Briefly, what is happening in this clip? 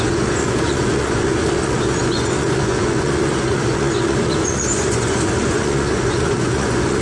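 Steady low outdoor rumble, with a few faint, short high chirps from small birds scattered through it.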